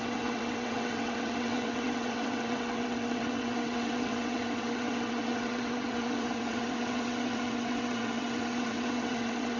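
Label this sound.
jet engine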